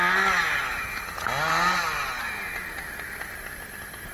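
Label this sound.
engine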